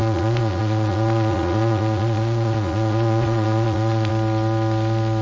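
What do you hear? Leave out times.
Steady low drone with a buzzy row of overtones, holding one pitch without change. It is the audible tone that drives a cymatics membrane, shaking iron particles into spiky figures.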